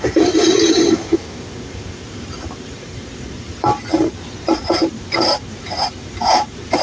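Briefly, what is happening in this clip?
Aluminium beer cans being set down and arranged on a tabletop.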